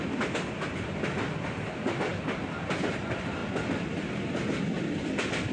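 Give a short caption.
Inside a moving passenger train carriage: the steady rumble of the running train, with frequent irregular clicks and clatter from the wheels and the carriage fittings.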